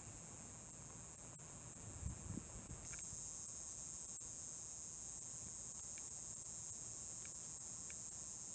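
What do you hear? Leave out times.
Cicada singing.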